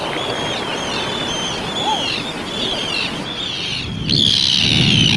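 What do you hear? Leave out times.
Seabirds calling over the sea: many short, high, arched calls repeating one after another.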